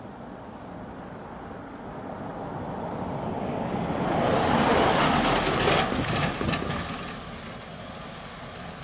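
A flatbed van drives past and over the railway level crossing, its engine and tyre noise swelling up and fading away. As it passes there is a quick run of knocks and rattles, the wheels bumping over the rails.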